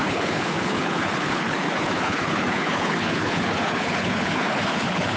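Steady rush of a waterfall and river rapids, an even hiss that does not change.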